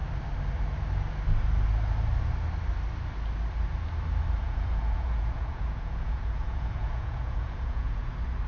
all the mornings of the ... - aug 23 2013 friday 08:22